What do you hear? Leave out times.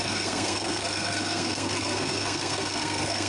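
Comet 2 HP single-phase electric chaff cutter running steadily, with a low motor hum, while its four-blade cutter wheel chops green fodder as it is fed in.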